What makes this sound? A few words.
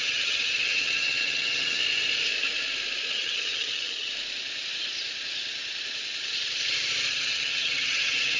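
motorcycle engine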